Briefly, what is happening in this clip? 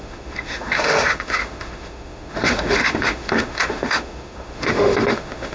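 Hard clear plastic model-engine parts clicking, knocking and scraping against each other as they are handled and pressed together by hand, in irregular clusters of sharp clicks. A piece is being forced that will not seat because it is on backwards.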